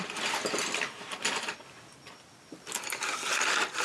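Loose wooden colored pencils clicking and rattling against each other as they are handled after their box came open. There is a pause of about a second in the middle, then the clicking starts again.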